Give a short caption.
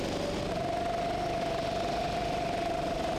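Go-kart engine heard from on board, running hard through a lap.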